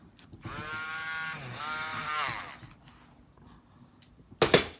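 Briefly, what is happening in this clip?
Small clicks and taps from handling a pencil and drawing at a desk.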